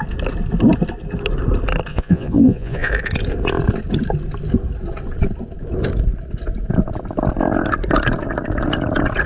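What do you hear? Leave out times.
Water churning and gurgling around a diver's camera as he swims with a speargun, with scattered knocks.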